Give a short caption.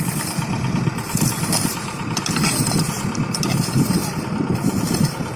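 Bent galvanised-iron pipe scraping along the flangeway of a level-crossing check rail in short, uneven strokes, clearing out grit and dirt.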